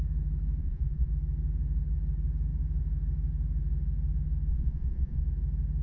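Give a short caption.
Jeep Wrangler LJ's 4.0-litre straight-six idling steadily, a low, even rumble.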